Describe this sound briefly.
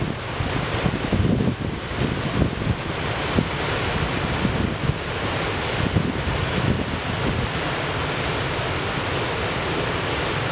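A dam outlet releasing a large flow of water: steady, loud rushing and churning of whitewater and spray.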